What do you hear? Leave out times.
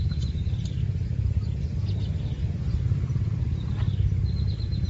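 Small birds chirping.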